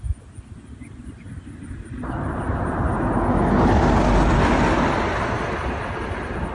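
A vehicle passing by: a rushing road noise that swells up about a third of the way in, peaks near the middle and slowly fades away.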